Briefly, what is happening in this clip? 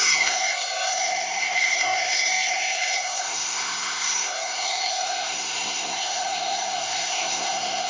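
Table-mounted wood router running at speed.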